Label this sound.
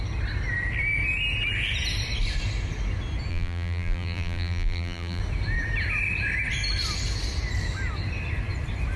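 songbird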